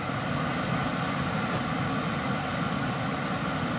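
A steady, even droning hum of a running kitchen appliance motor, with no strikes or changes.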